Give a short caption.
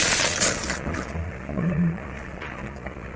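Kitchen tap water running onto arugula leaves in a plastic colander while a hand rinses them.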